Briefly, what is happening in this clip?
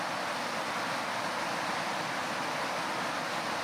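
Brook water rushing over a low dam spillway and churning into white-water rapids below: a steady, unbroken rush of falling water.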